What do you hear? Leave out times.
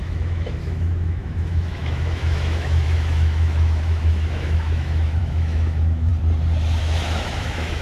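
A steady low mechanical drone with a few fixed low tones, under a rushing hiss that swells and fades several times.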